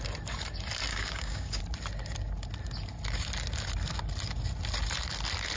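Plastic bag crinkling and rustling as it is wrapped around a live mud crab to bind its claws, over a steady low rumble.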